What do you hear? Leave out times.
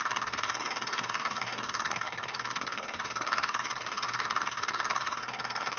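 16mm film projector running: a steady mechanical whir over film hiss, with a constant high hum.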